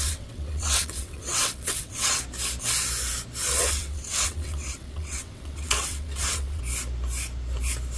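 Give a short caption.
Pencil scratching on sketchbook paper in many short, quick strokes, faint, over a steady low hum.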